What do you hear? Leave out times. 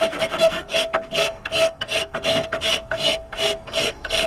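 A steel knife blade is ground briefly on a bench grinder wheel in a few short bursts.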